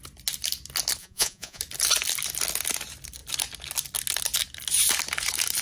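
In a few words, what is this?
foil wrapper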